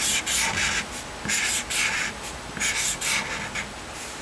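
A black Sharpie permanent marker drawn across paper in a series of short, faint strokes, roughly in pairs, as short curved lines are inked.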